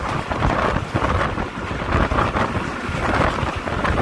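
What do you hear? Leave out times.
Awam Express passenger train running at speed, heard from an open coach door: a steady rushing noise of wheels on the rails and wind streaming past, with many small knocks from the track.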